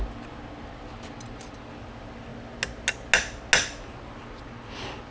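Small steel parts of a disassembled Winchester Model 42 receiver clicking as they are worked by hand. There are a few light clicks, then two sharp metallic clicks with a short ring about three and a half seconds in, and a brief soft hiss near the end.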